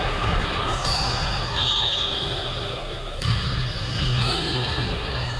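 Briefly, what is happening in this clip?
Basketball bouncing on a hardwood court in an echoing sports hall.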